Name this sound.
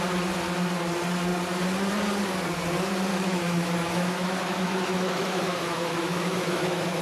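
multirotor drone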